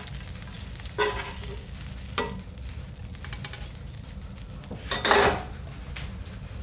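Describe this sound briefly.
Pieces of coyote meat sizzling in oil in a nonstick frying pan, with a spatula scraping the pan and knocking against it and a wooden cutting board as the pieces are lifted out, several times with gaps between.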